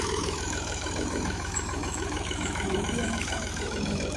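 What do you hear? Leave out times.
Al-Ghazi tractor's diesel engine idling steadily.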